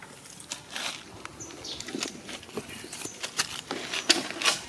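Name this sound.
monkey eating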